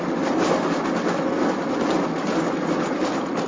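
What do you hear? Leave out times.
Car engine running and road noise heard from inside the cabin while driving, with many small clicks and rattles throughout.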